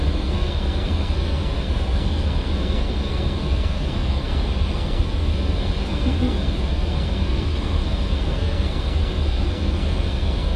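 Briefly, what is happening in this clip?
Steady flight-deck noise of an Airbus A320 in flight: an even airflow rush with a deep rumble underneath and a faint high-pitched tone.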